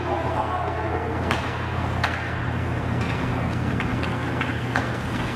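Ice hockey play on an indoor rink: sharp clacks of sticks and puck, the clearest about one and a half and two and a half seconds in, over faint spectators' voices and a steady low hum.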